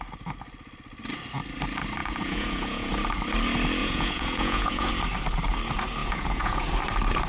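KTM enduro dirt bike engine, heard close from a helmet camera. It runs quietly for about a second, then revs up and pulls hard over rough trail, with its pitch rising a few seconds in. Short knocks and scrapes from scrub and stones against the bike come through it.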